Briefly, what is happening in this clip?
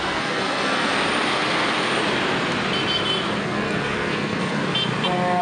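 Busy road traffic of buses, jeepneys and cars: a steady rush of engines and tyres.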